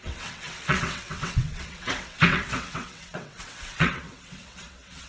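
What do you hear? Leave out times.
Household handling noises: a string of irregular knocks and clatters.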